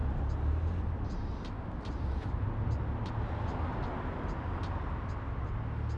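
Steady low rumble of road traffic close by, with light ticks about twice a second.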